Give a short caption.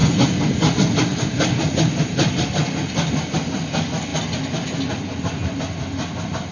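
Ol49 steam locomotive pulling away with a passenger train.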